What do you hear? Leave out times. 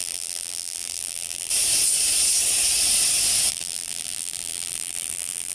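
Compressed-air paint spray gun hissing steadily as it lays coats of paint on a car fender.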